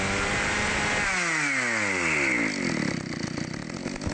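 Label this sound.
brush cutter engine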